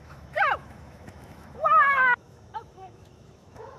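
A dog barking while running: a short bark falling steeply in pitch about half a second in, then a longer, louder bark about two seconds in.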